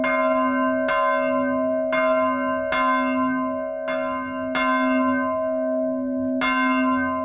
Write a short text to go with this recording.
The Bonlez bell manually ringed in the tower. It's a very poor system and dirty place. This is not ringed frequently, unfortunately. This is the smallest bell, an old one. In first, as I begin a religious act, I ring an angelus.